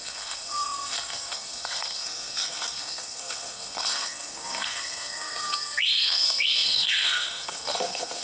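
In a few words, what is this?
insects and birds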